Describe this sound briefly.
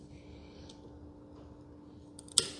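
A 7/16 hand tap cutting threads in a steel plate, turned by hand with a tap wrench: faint scraping with sharp clicks as the metal gives.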